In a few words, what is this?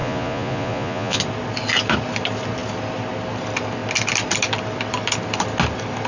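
toner cartridge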